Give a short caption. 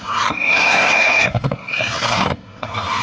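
Fireworks: volleys of rising comets hissing in long rushes.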